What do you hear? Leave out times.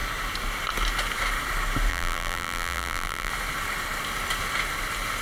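Small rocky creek running steadily over stones.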